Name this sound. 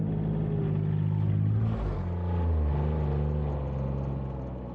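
utility vehicle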